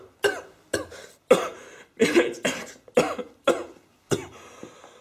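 A young woman coughing in a string of about nine short coughs, roughly two a second, getting weaker toward the end, as someone claiming to be sick.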